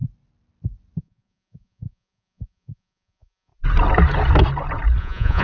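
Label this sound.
heartbeat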